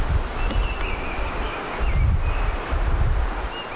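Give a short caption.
Wind buffeting the microphone outdoors.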